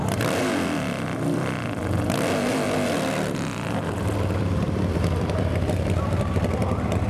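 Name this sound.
motorcycle engine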